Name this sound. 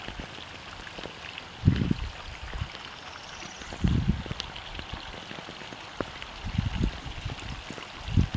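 outdoor ambience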